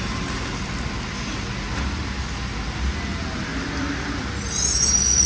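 Vehicle running, a steady low rumble with faint gliding whines, joined by a high-pitched squeal about four and a half seconds in.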